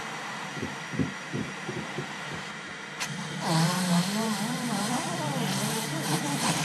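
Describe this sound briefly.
Vacuum cleaner running with a steady airy hiss, its hose nozzle held to a baby's mouth.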